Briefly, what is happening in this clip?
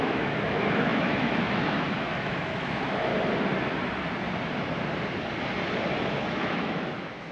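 Airliner engine noise.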